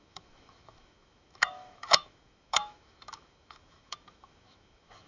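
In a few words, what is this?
air rifle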